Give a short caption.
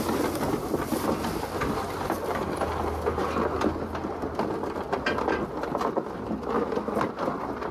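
A pickup being dragged out on tow straps by a Ford 5.0 Coyote V8 truck. The engine pulls under load while the three-wheeled truck crunches and scrapes over the ground with many small knocks.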